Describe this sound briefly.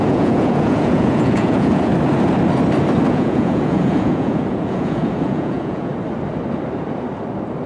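Bombardier R62A subway train running past on the elevated track, its wheels clacking over the rail joints.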